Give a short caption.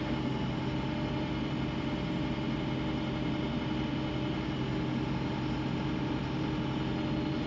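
Mecalac 8MCR's diesel engine running steadily, heard from inside its cab while the arm and attachment are worked.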